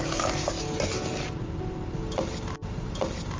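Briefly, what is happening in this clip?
Silicone spatula folding whipped egg whites into a thick batter in a metal rice cooker pot, scraping the bottom and sides, with a few sharp clicks along the way.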